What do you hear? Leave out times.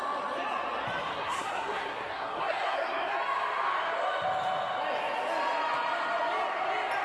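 Futsal game in an echoing sports hall: players and onlookers shouting, with a few thuds of the ball being kicked on the hard court.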